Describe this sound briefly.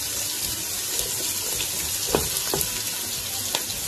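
Diced onion dropped into hot oil in a frying pan, sizzling steadily.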